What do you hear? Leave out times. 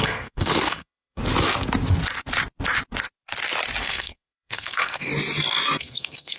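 Close-miked food-preparation sounds in short, abruptly cut clips: crunching as fresh pineapple is cut and chopped, wet squishing as the pulp is pressed through a metal strainer with a spoon.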